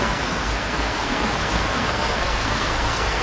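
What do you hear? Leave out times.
Small waves washing onto a sandy beach in a steady, even wash of surf.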